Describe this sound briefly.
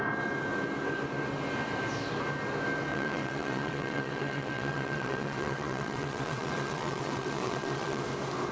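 River rapids ride: churning water with the ride's machinery running, a steady mechanical hum and a constant high whine.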